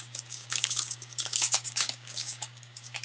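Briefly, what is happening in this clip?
Trading-card pack wrapping crinkling and rustling in irregular bursts as a pack is torn open and the cards are handled, over a steady low hum.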